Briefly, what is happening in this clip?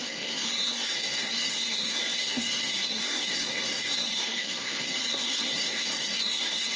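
Mill City 1 kg drum coffee roaster running: a dense, steady whir with a high, constant whine, starting abruptly.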